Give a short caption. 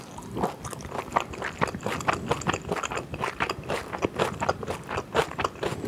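Close-miked eating sounds: chewing and crunching of food, with many small sharp crunches and wet mouth clicks throughout. Now and then a metal spoon scrapes the plate or clinks against a small metal bowl.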